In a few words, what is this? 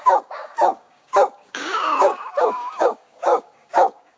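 dog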